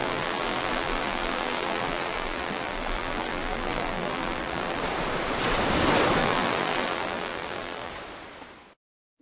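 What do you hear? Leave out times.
Outdoor ambience.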